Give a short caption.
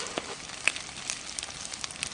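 Eggs and a full cooked breakfast frying in cast iron pans over a campfire: a steady sizzle with scattered sharp pops and crackles.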